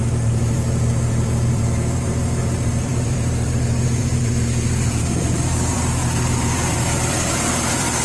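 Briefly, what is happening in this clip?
MerCruiser Alpha One 4.3-litre V6 sterndrive engine idling steadily.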